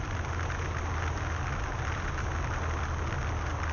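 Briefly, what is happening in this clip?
A Yamaha FJR1300A motorcycle under way: heavy wind buffeting on the bike-mounted microphone over the steady running of its inline-four engine and road rumble, loud and even throughout.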